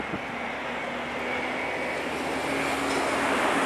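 Boeing 787-9 airliner's Rolls-Royce Trent 1000 engines on landing approach: a steady jet rush with a low hum and a high whine held through it, growing louder as the aircraft closes in.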